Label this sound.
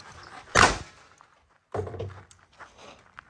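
gunshots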